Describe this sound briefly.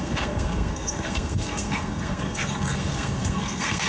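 A dog whimpering.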